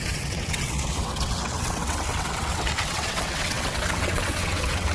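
Fountain water splashing steadily into its basin: a tiered fountain's jet falling back as a continuous patter and pour.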